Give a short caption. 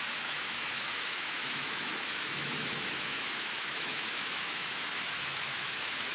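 Tall waterfall running with little water, thin streams falling down a bare rock face with a steady hiss.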